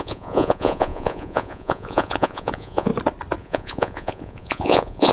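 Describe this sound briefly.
Eating sounds of enoki mushrooms in chili sauce: quick wet chewing clicks and lip smacks.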